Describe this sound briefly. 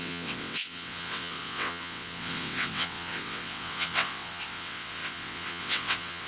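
Scattered sharp metallic clicks and clinks from pliers working the hose clamps and fittings on a car's engine intake pipe.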